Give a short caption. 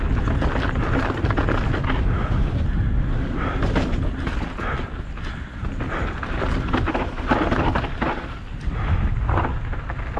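Downhill mountain bike ridden fast over rough trail: wind rumbling on the microphone, with frequent rattles and knocks from the bike over bumps.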